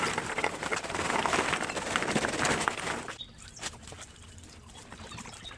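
Charcoal briquettes poured from a paper bag, clattering and tumbling into a brick trough for about three and a half seconds. Then much quieter: lighter fluid squirted from a bottle and splashing over the coals.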